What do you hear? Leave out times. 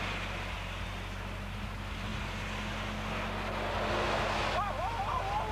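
Motorway traffic on a wet carriageway: a hiss of tyres through surface water that swells and fades as vehicles pass, over a steady low hum.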